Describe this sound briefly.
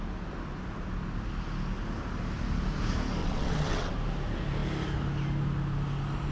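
Street ambience: car traffic with a steady low rumble.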